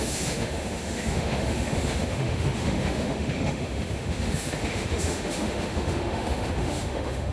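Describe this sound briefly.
Passenger train of LHB coaches running through a station at speed: steady rushing rumble with rapid clatter of wheels over rail joints.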